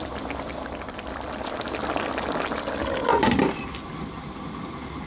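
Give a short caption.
Thick eggplant and tomato stew bubbling in a stainless steel pan, the fine popping growing stronger.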